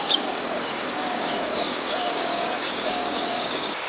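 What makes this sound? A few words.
insects and birds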